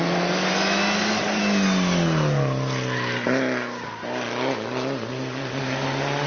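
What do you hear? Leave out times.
Race car engines revving hard on a hill climb. The engine note rises and falls several times through gear changes.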